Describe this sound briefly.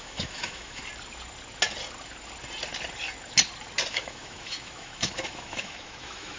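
Hand hoes chopping into and scraping dry, stony soil.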